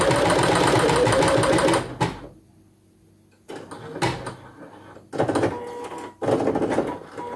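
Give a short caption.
Singer Quantum Stylist computerized embroidery machine stitching in several bursts of rapid needle strokes with short pauses between. In the longer runs the motor's pitch rises as it speeds up.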